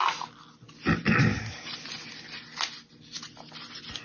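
A small brown-paper packet being picked up and handled on a rubber mat: a few light knocks and paper rustles, with a short low sound about a second in.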